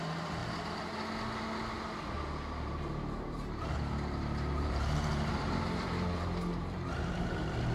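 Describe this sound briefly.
Caterpillar motor grader's diesel engine running steadily as it grades a dirt road.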